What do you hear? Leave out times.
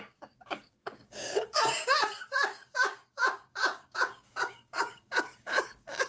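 A person laughing hard and long.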